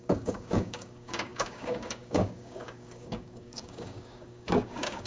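Wooden rear cover panel of a Seeburg jukebox being set into place against the cabinet: a series of short knocks and clunks, the loudest near two and a half seconds in and another about four and a half seconds in.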